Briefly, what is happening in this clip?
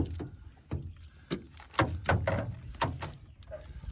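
A freshly landed snakehead thrashing in a landing net, knocking the net and itself against the aluminium boat's hull in a run of irregular thuds and knocks, a few of them loud.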